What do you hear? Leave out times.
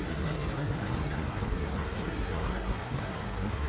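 Truck engine running steadily at idle, a low even hum.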